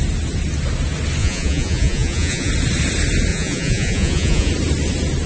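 Steady rushing noise of wind on the microphone mixed with small waves washing onto the shore.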